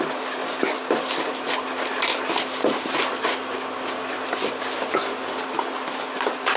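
Paper flour bag crinkling and rustling as whole-wheat flour is shaken out of it into a bowl, with many short irregular crinkles and soft taps. A faint steady hum runs underneath.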